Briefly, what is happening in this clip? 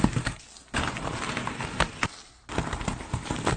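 Dry, paste-coated floral foam crushed and crumbled by hand.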